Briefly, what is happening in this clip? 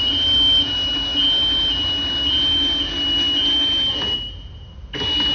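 Electric folding arch tower's actuator motor running with a steady hum, with a warning tone alternating between two pitches while it moves.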